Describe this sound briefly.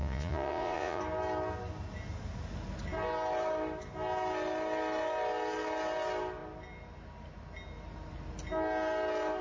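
Air horn of a CSX ES44DC diesel locomotive sounding a series of blasts, short and long, for a grade crossing, ending in the long-long-short-long crossing signal.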